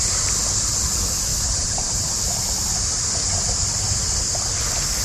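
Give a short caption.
Wind rumbling on the microphone.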